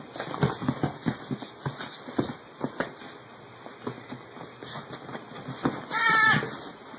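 A run of short taps and scuffles as a small monkey grapples with cats on a sofa, then a cat gives one loud meow about five and a half seconds in.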